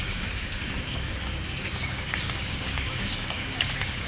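Loud, steady low rumble of outdoor noise on a handheld microphone, typical of wind buffeting, with scattered light clicks and a voice in the background.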